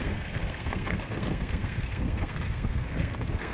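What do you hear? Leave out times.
Wind buffeting the microphone of a mountain biker's camera during a fast descent, over a steady low rumble from tyres on rocky ground, with the bike rattling in short scattered clicks.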